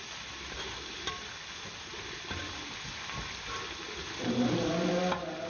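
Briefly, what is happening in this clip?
Bitter gourd, anchovies and chilli sizzling in oil in an aluminium wok while a metal spatula stirs and scrapes through them. The spatula clicks sharply against the pan a few times.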